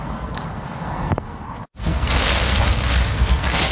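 Clear plastic tunnel cover sheet rustling and crackling as it is pulled back by hand. The sound is fairly soft at first, breaks off for an instant, then is loud and dense from about two seconds in.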